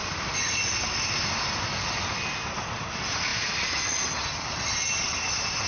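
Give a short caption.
Horn of a GE Dash 9-40CW diesel freight locomotive sounding.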